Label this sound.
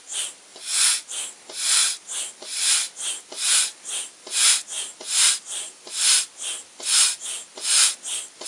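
foot pump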